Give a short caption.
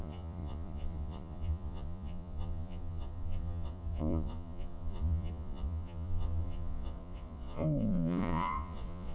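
Car cabin noise recorded by a dashcam while driving.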